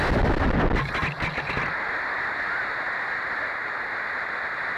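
Solid-fuel model rocket motor (an Estes C engine) burning, heard through the onboard keychain camera as a loud rushing roar. The roar drops off about a second in, followed by a few knocks and rattles, then a steady hiss.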